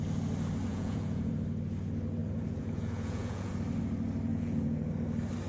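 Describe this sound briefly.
Small waves lapping and washing on a pebbly lakeshore.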